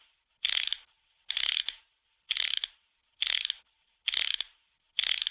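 Hand socket ratchet clicking in seven short runs, a little under a second apart, as it turns a bolt in the car door's inner frame with back-and-forth strokes.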